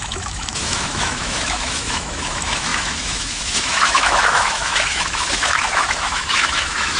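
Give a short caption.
Water pouring and trickling out of a plastic bag as it is dipped into a shallow river and lifted out to drain.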